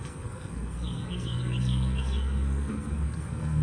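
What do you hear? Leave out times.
Honeybees buzzing around an open hive, a low hum that rises and falls in pitch and loudness as they fly past.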